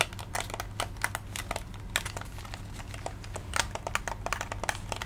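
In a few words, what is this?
game controller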